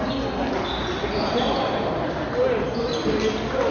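Celluloid-style plastic table tennis ball being struck by rubber paddles and bouncing on the table in a rally: a series of short, high pings roughly every half second, with the murmur of the hall behind.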